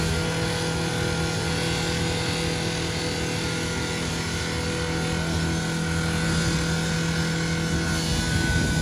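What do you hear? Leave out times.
A large truck engine running at a steady speed, a constant-pitched drone that holds without rising or falling, over a steady wash of street noise.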